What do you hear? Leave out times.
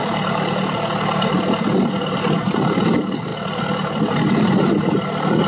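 A river cruiser's inboard engine running steadily at low speed: a constant low hum.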